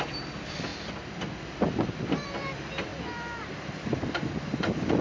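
Sightseeing boat under way on a river: a steady running noise from its motor and movement through the water, with a few short clicks and people's voices briefly in the background.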